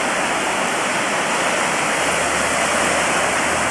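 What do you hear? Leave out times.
Steady, even rush of ocean surf.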